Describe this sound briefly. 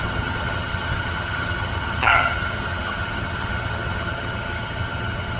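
Pembroke Welsh corgi puppy yipping.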